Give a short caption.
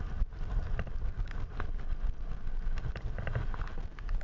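Road bike rolling on wet pavement: a steady low wind rumble on the action camera's microphone mixed with tyre hiss, and scattered small clicks and knocks.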